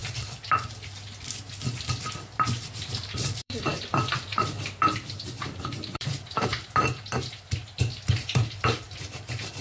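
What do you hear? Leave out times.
Stone pestle crushing and grinding chilies, garlic and shallots in a stone mortar (Indonesian ulekan and cobek): repeated stone-on-stone knocks with gritty scraping.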